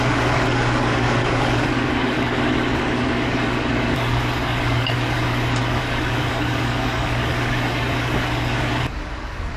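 Steady whirring hum of a kitchen fan running, which cuts off suddenly near the end. There is a light clink of glass about halfway through.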